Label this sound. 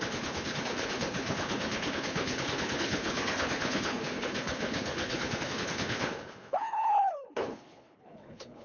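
machine gun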